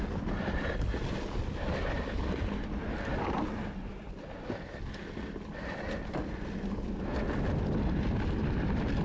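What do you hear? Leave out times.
A mountain bike rolling along a leaf-covered dirt trail: tyre noise and the bike's rattle, with scattered clicks and knocks, under steady wind rumble on the microphone.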